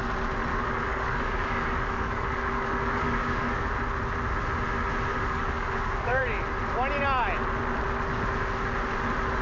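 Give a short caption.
A 48 V electric scooter riding along a road: wind rushing over the camera microphone and tyre rumble.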